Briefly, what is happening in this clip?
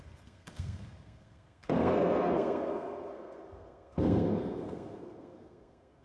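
Percussive performance sounds: light scattered taps and knocks.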